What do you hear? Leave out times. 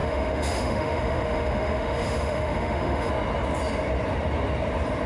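Container freight train wagons rolling steadily past on the rails, a continuous rumble and clatter. Brief high-pitched wheel squeals come through several times.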